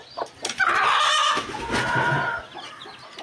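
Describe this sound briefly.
Newly hatched chicks peeping in the nest while a broody hen clucks.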